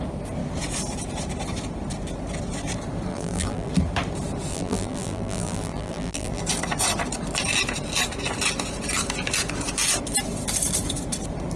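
Paper being handled on a journal page: short crinkling rustles and small crisp clicks, bunched together about halfway through, over a steady low hum.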